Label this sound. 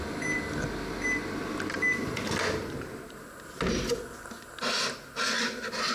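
microwave oven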